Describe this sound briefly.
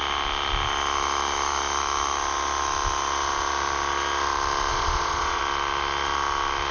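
Ingco 20V cordless pressure washer running steadily, its small battery-powered pump buzzing under the hiss of the water jet on the wide 40-degree nozzle spraying a plastic storage box.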